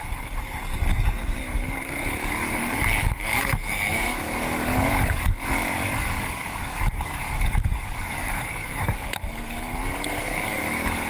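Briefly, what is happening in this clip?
Yamaha WR450F's single-cylinder four-stroke dirt-bike engine under race throttle, its pitch rising and falling over and over as the rider gets on and off the gas. A few sharp knocks come through along the way.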